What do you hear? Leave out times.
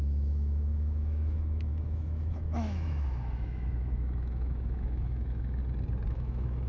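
Car being driven, heard from inside the cabin: a loud, low engine and road rumble that shifts in pitch a few times.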